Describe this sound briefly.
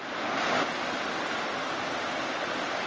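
Mountain creek rushing over a rocky cascade.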